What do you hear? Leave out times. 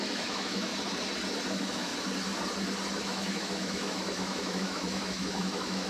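A keg disconnect clicks onto a keg post.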